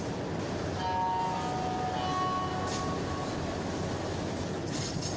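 Montreal metro car standing at a station: a steady hum and rumble inside the car, with a few steady tones held together from about half a second in to about three and a half seconds in.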